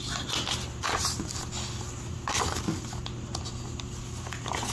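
Paper dollar bills being picked up and handled: a few short, crisp rustles, the sharpest about a second in, between quiet stretches.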